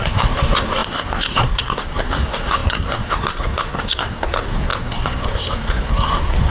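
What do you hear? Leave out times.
Close-up chewing of a mouthful of dry white sesame seeds: a dense, continuous crackle of small crunches, with sharper clicks here and there.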